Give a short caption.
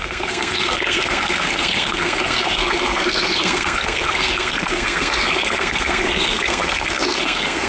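Small rocky woodland brook trickling over stones.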